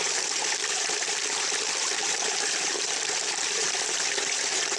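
Little waterfall pouring over mossy rocks into a shallow pool, heard close up as a steady splashing rush of water.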